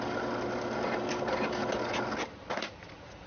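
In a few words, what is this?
drill press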